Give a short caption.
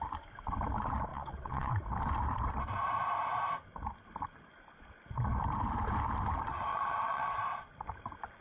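A scuba diver breathing through a regulator underwater.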